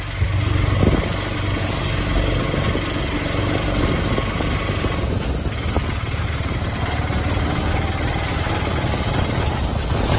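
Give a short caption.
Auto-rickshaw engine running steadily as the vehicle drives along, heard from inside the open passenger cabin as a continuous low drone.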